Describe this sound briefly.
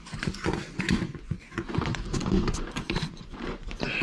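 Irregular scraping, clicks and crunches of a screwdriver tip being pushed and twisted into drywall through a thermostat's plastic base plate, poking new mounting holes, with the plate and its wires knocking as they are handled.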